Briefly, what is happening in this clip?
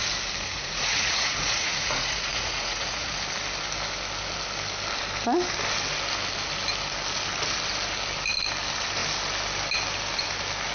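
Raw chicken pieces and a tomato-onion masala frying in hot oil with a steady sizzle, in a hammered metal pan. A metal spoon stirs and scrapes the pan, with a few brief clinks.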